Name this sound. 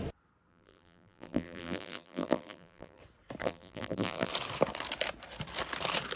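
tissue paper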